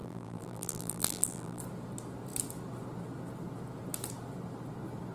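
Snow crab leg shells being cracked and snapped apart by hand: a quick cluster of sharp cracks about half a second in, then two single cracks later.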